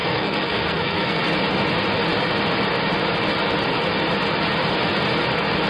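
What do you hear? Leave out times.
Kraft paper slitting and rewinding machine running steadily, a loud, even mechanical din as a wide paper roll is cut into narrow strips.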